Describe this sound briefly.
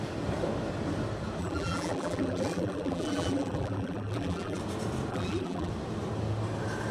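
Freight train of autorack cars rolling slowly through a grade crossing: a steady rumble of steel wheels on rail with scattered clicks.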